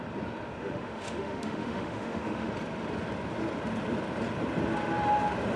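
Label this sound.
diesel locomotive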